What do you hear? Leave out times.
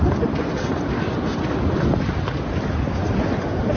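Steady wind and surf noise on an open beach, heard mostly as a low rumble on the microphone.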